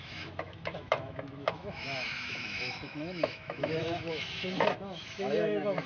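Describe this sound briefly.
A rag rubbing and scrubbing against a throttle body as it is wiped clean, with short repeated squeaks and sharp clicks from handling the parts and the can.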